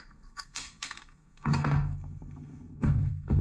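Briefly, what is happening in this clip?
Scattered light clicks and taps of a cordless drill and steel seat bracket being handled on a wooden workbench.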